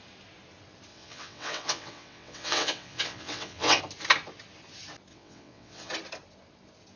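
Corrugated roofing sheets knocking and scraping against each other as they are lifted off a stack, in a cluster of short, sharp clatters, with one more knock a couple of seconds later.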